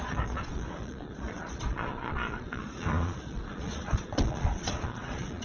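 Two dogs play-wrestling, heard faintly: soft panting and scuffling, with a few light knocks.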